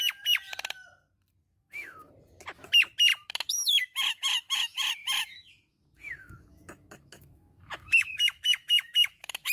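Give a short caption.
Common myna (jalak nias) singing.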